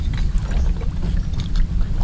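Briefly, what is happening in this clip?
Small metal kettle being handled: light clinks and knocks of its lid and handle.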